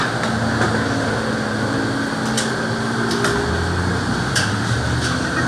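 Steady, loud room din with a few sharp clinks about a second or two apart, like glassware being handled behind a bar.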